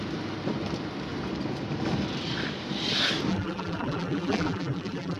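Steady rumbling road and engine noise inside a moving van's cabin, with a brief scratchy rustle about two and a half seconds in.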